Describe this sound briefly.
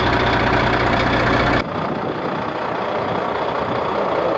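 Heavy truck engine running steadily.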